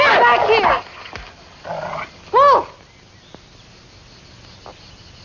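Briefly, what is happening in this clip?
A German shepherd dog barking and whining in repeated bursts, its cries rising and falling in pitch. The dog is distressed.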